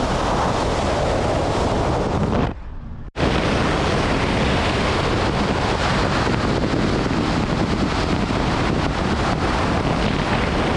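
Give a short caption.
Loud, steady rush of wind buffeting the microphone.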